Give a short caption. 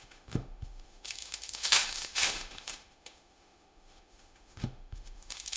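Foil packs of 2016 Panini Contenders football cards being torn open and crinkled by hand.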